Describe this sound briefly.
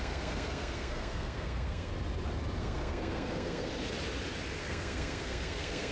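Wind buffeting the microphone over the steady rush of a ferry's wake churning past the hull.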